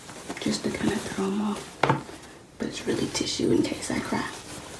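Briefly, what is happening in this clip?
Tissue paper crinkling and rustling as a gift box is packed, with a series of short knocks and taps from things being handled and set down.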